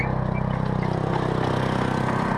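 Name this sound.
miniature train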